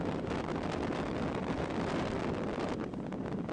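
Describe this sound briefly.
Wind buffeting the microphone in gusts, a steady rushing noise.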